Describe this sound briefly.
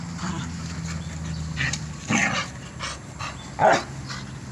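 Two dogs play-fighting, with a string of short, sharp sounds from the scuffle.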